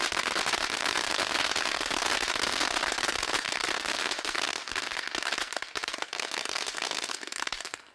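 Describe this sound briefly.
Two Jorge SOS ground firework fountains burning.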